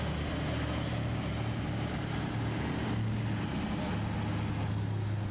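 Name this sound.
engine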